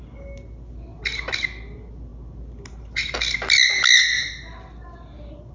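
Short squawking calls from a lightly sedated young Nanday conure: a couple of calls about one and a half seconds in, then a louder burst of several calls around three to four seconds in. The handler takes these as the bird calling out now and then under sedation, not as a sign of pain.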